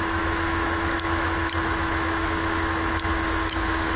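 Steady electrical hum and hiss of a computer-recording microphone, with a few faint, sharp computer-mouse clicks spread across the second half.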